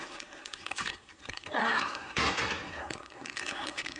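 Foil wrapper of a Pokémon trading card booster pack crinkling and tearing as it is ripped open: a run of short crackles, with a couple of longer rips about two seconds in.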